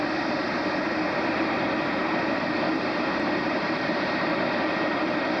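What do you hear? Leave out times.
de Havilland Vampire's single centrifugal-flow turbojet running at low taxi power: a steady jet rush with a thin, high whine.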